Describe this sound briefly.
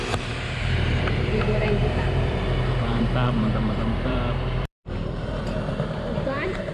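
A motor vehicle's engine runs steadily, with voices in the background.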